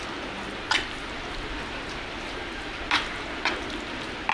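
Spoon stirring a thick, wet mix of soaked poha, semolina and curd in a plastic bowl, with a few sharp clicks as the spoon knocks against the bowl.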